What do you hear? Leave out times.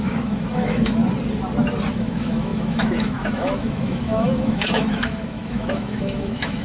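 Metal spatulas scraping and clanking on a flat-top griddle as a heap of sliced meat is turned and chopped.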